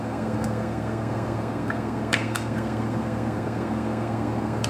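Steady low hum in the background, with a few small sharp clicks in clusters near the start, in the middle and near the end, as a small plastic button piece is handled and trimmed of a burr with a hand tool.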